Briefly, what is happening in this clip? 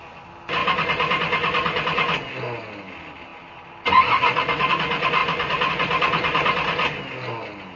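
A car engine is revved in repeated bursts.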